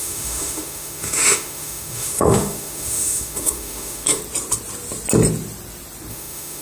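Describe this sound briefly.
Handling noises on a worktop.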